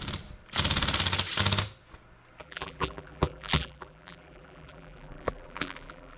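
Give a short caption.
Cordless impact driver running on sheet-metal screws: two short bursts.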